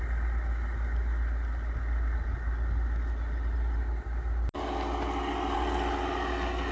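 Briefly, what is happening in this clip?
A vehicle running.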